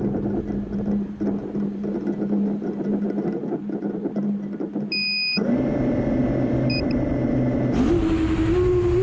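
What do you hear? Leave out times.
Brushless motors and propellers of a 5-inch racing quadcopter (Johnny's 2207 2700 kV motors) whining in flight.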